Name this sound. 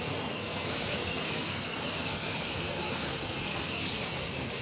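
packing machine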